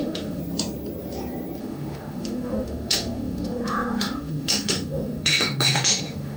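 Scattered small metallic clicks and taps of a hand tool working a fastener on a motorcycle's exhaust mounting bracket, with a cluster of sharper clicks about five to six seconds in.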